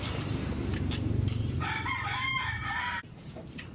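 A rooster crows once, about two seconds in, over a steady low rumble that cuts off as the crow ends.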